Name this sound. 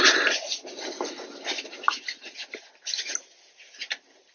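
paintbrush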